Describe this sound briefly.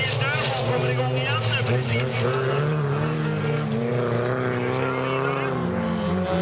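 Several race car engines running hard on a gravel track, revving up and dropping back again and again through gear changes and corners.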